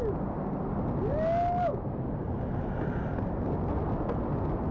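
Loud, steady rushing of whitewater rapids close to the microphone. A high whooping call rises and falls, fading just after the start and coming again about one and a half seconds in.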